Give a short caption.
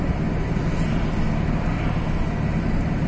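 Steady engine and tyre noise of a car driving on a highway, heard from inside the cabin.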